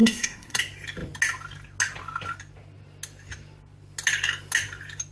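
A spoon scraping and clinking against a dish several times while scooping mayonnaise for a sauce.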